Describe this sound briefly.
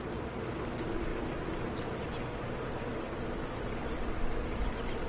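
Running water of a small stream, a steady rushing with a faint trickle.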